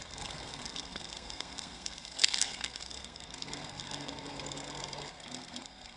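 Quad bike engine running as it drives through a shallow stream, with water splashing around it. A single sharp, loud splash or knock comes about two and a half seconds in, and the engine note rises about three and a half seconds in as the quad pulls up out of the water.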